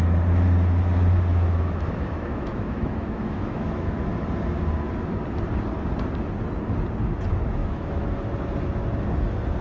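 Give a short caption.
Car running on a wet road, heard from inside the cabin.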